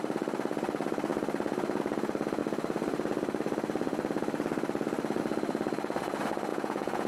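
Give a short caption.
Helicopter rotor and engine noise heard from aboard the aircraft: a loud, steady, rapid chopping that does not let up.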